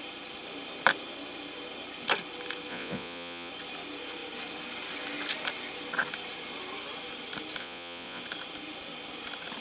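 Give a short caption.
Clicks and light clinks of hand tools and wires being handled on a workbench, including wire strippers working on wire ends. A few sharp clicks stand out.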